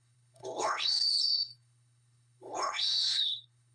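African grey parrot giving two calls, each about a second long with a short gap between, each rising to a high note at its end.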